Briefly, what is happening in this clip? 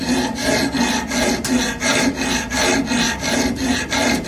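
Flat steel hand file rasping back and forth across the flat top of a steel axe head held in a vise, stroke after stroke.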